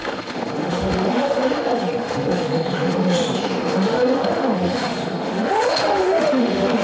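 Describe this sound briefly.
Electric drive of a scale RC crawler truck, a Novak 18.5 motor through an Axial transmission and transfer case, whining as it crawls.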